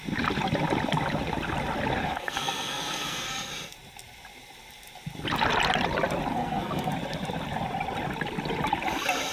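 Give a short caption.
Scuba diver's regulator breathing, heard through the camera's underwater housing: a hissing inhale.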